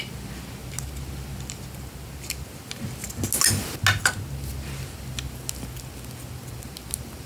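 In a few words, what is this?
scissors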